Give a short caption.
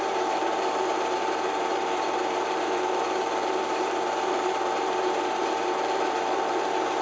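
Film projector running: a steady mechanical whir with a constant hum over even hiss, unchanging throughout.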